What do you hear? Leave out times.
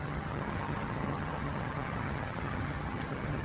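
Steady rain-ambience track: an even hiss of rain over a low, constant rumble.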